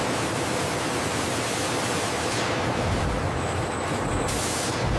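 A steady, even rushing hiss with a low rumble underneath.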